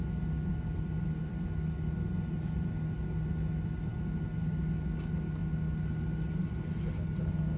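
Cabin noise of a Boeing 737-800 taxiing slowly to the gate: its CFM56 engines at idle give a steady low drone with a faint thin high tone above it.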